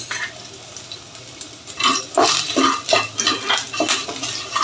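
Wooden spatula stirring and scraping against an aluminium kadhai, a quick run of scrapes and taps starting about one and a half seconds in.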